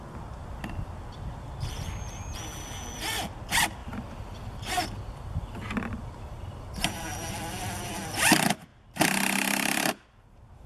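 Cordless drill running in several short bursts, fastening a gutter drop outlet to the roof edge with a screw; the last burst, near the end, is the longest and loudest.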